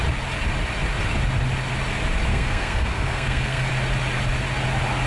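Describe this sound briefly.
Engine on a mobile radar truck running steadily: a low hum over a rumble.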